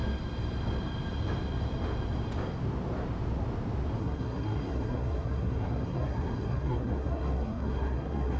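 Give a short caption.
PATH PA-5 subway train pulling out of an underground station: a steady low rumble of the cars rolling along the rails, with a high whine that comes and goes.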